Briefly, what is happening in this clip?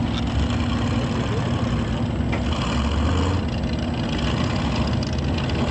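Off-road vehicle engine running under a steady rushing noise.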